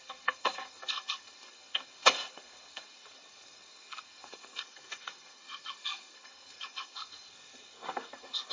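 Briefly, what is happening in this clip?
Fischer's lovebird scratching and shuffling in the wood-shaving bedding of its nest box: scattered dry clicks and rustles.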